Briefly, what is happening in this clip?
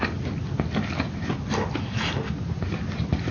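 Close-up chewing and biting of braised aged kimchi (mukeunji kimchi-jjim).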